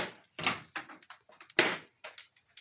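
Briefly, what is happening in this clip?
Irregular rustles and knocks, a dozen or so short noises with gaps between them: handling noise from a phone camera being moved around by hand.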